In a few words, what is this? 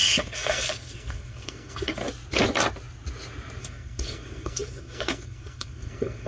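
paper rustling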